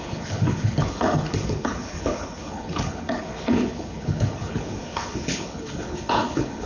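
Puppies playing on a tile floor: irregular scuffling and claw taps, with a few louder, short sharp sounds, three standing out at about one, three and a half, and six seconds in.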